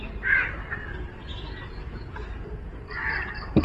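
A crow cawing twice, about half a second in and again after about three seconds, followed by a few sharp clicks of a steel plate being tapped near the end.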